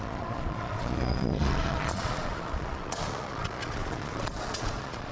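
Cosom hockey play: plastic sticks knocking the ball and each other on a gym floor, a handful of sharp knocks over a steady background of game noise.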